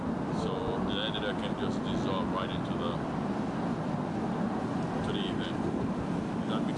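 Outdoor ambient noise: a steady low rumble, like distant traffic, with faint indistinct voices and a few brief higher chirps.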